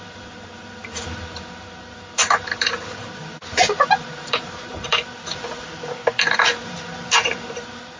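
Twine being wound around a forked twig and pulled taut: irregular short rustles and clicks of string rubbing on wood and being handled, a few of them sharp.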